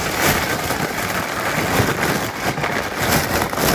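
Close, continuous rustling and handling noise with a few soft clicks scattered through it.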